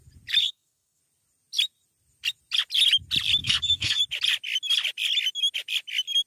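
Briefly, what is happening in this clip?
Javan myna (jalak kebo) calls: a run of short, sharp, harsh notes.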